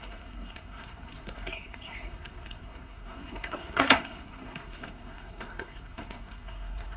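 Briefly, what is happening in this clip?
Mice scrabbling and moving about in a wire-mesh cage trap.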